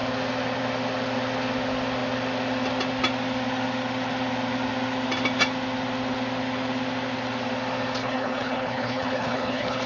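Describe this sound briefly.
Electric fan motor running with a steady, unchanging hum.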